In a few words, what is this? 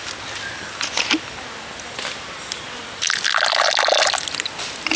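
pouring water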